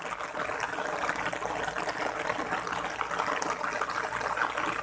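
Heavy rain falling steadily, a dense hiss of drops.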